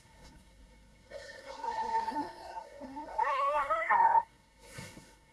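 A dog whining and yowling for about three seconds, its pitch wavering up and down and loudest just before it stops suddenly.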